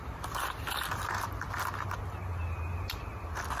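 Paper and a plastic bait bag being handled, with short rustles and crinkles and one sharp click about three seconds in, over a low rumble of wind on the microphone.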